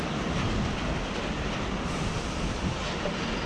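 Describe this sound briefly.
Road traffic on a wide urban street: cars and trucks passing.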